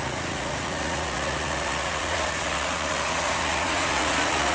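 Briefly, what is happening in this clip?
Diesel engine of a UD Trucks Quester tractor unit running steadily under load as it hauls an excavator on a lowbed trailer.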